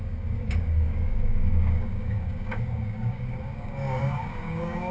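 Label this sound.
car engine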